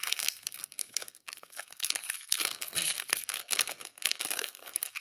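Foil wrapper of a Pokémon trading card booster pack crinkling and tearing as it is ripped open by hand, a dense run of quick crackles.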